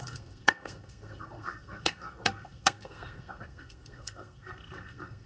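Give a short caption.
Garlic cloves being peeled by hand over a wooden chopping board, with a dozen or so sharp clicks and taps of cloves and skins on the board. Domestic fowl call in the background.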